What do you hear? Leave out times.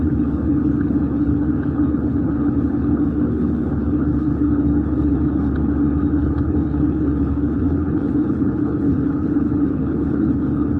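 Steady engine rumble and hum inside the cabin of an Airbus A320 airliner, unchanging throughout.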